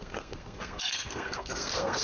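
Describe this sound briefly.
Close-miked eating: crisp bites into a roasted chicken drumstick and wet chewing, with many short crunchy clicks.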